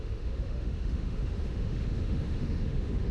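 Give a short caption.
A car driving on a wet road.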